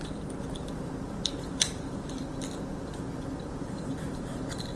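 Small clicks and taps of plastic board-game pieces being handled, with two sharper clicks about one and a half seconds in, over a steady low hum.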